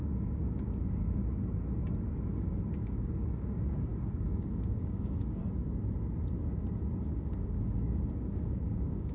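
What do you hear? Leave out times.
Steady low roar of an airliner cabin on approach: jet engines and the rush of air over the wing with its flaps extended, heard from inside the cabin.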